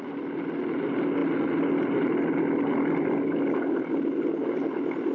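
Piston aircraft engines running at steady power, a loud, even drone with no change in pitch.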